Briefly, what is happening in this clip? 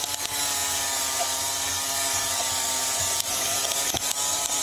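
Kart engine running flat out, heard from onboard.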